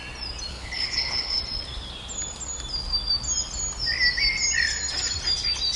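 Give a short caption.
A chorus of songbirds chirping and singing, many quick high calls overlapping, over a low steady rumble.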